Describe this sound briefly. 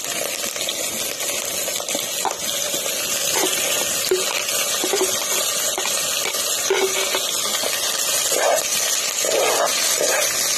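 Sliced onions frying in hot oil in a metal pot over a wood fire, sizzling steadily, with a utensil scraping and clicking against the pot as they are stirred.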